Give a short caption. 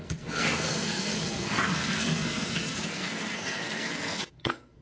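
A doorknob latch clicks.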